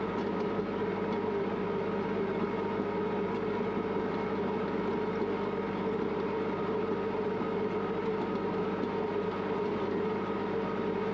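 Diesel tractor engine running steadily at an even pitch.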